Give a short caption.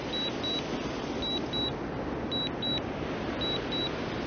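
A steady rushing noise.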